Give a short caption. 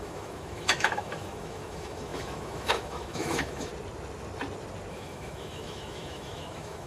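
Scattered sharp clicks and knocks of small metal parts and G-clamps being handled on a workbench. A high chirping trill comes in the background several times.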